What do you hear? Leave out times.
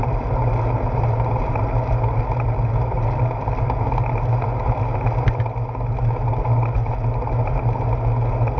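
Steady wind and road rumble on a handlebar-mounted GoPro as the bicycle rolls along a paved path, with a few short knocks from bumps in the path.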